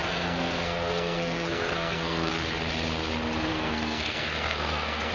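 Martin Mars flying boat's four radial piston engines and propellers running at power in a low pass, a dense steady drone with a slight shift in pitch as it goes by.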